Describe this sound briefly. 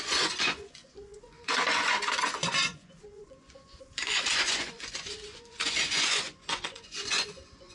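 Leftover tile pieces clinking and clattering against one another as they are picked up and stacked by hand, in quick irregular clusters of knocks.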